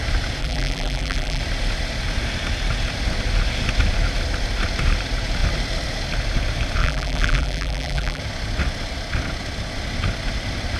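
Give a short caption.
Motorcycle riding at road speed, heard from a camera on the bike: wind rushing over the microphone covers the BMW F 800 GS's parallel-twin engine running steadily.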